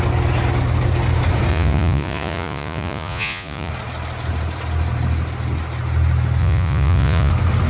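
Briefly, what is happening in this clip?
Heavy earthmoving equipment's diesel engine running under changing load.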